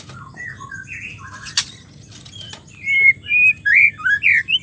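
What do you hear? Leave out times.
Female white-rumped shama singing.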